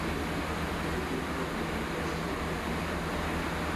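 Diesel locomotive running steadily as it approaches along the platform line: a constant low engine hum under an even rushing noise.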